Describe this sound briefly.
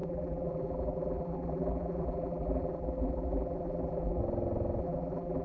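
ATV engine running steadily under a trail ride.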